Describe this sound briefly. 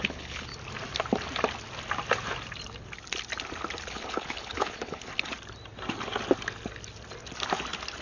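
Wet squelching and sloshing of raw chicken wings being kneaded by hand in a buttermilk and spice marinade in a metal bowl, with irregular squishes and slaps throughout.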